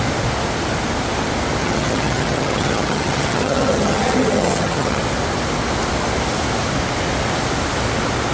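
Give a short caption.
FlowRider sheet-wave machine running: a steady rush of water pumped in a thin sheet up the padded slope.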